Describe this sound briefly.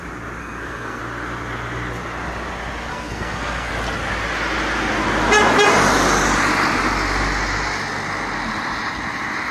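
A car passing on the street.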